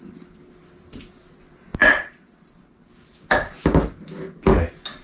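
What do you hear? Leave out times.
Metal serving spoon clinking and scraping against a slow cooker's crock and a ceramic bowl while chicken and dumplings are dished out.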